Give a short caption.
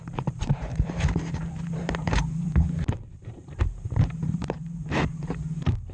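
Camera handling noise: irregular knocks, bumps and rubbing as the camera is jostled against plastic surfaces, over a low steady hum.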